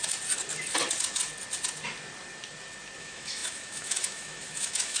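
Light, quick clicks and taps of hand-held kitchen work: a small knife and cut fruit against a plastic lunch box and cutting board. They come in two short flurries, one at the start and another toward the end.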